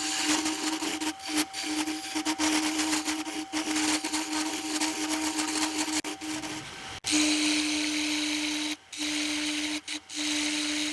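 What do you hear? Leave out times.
Wood lathe running with a steady hum while a tool works the spinning walnut, giving a hissing cut. The sound breaks off briefly many times.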